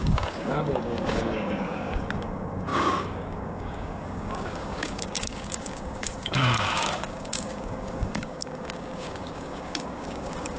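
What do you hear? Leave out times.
Ice axes and monopoint crampons striking into steep water ice during a lead climb.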